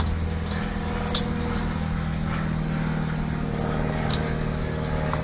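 A few light clicks of a screwdriver and fingers working at the horn-button contacts of a steering wheel, over a steady low hum.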